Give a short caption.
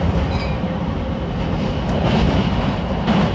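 JR Kyushu 813 series electric train running at speed, heard inside the motor car: a steady rumble of wheels and running gear.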